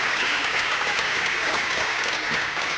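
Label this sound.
applause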